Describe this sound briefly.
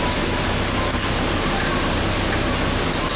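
A few scattered light taps and clicks as hands handle a photo print against a wooden frame and its cork board, over a faint steady hiss.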